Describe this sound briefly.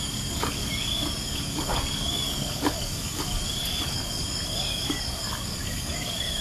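Insects chirring steadily in the background, a high, evenly pulsing trill.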